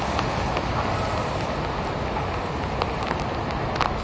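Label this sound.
rain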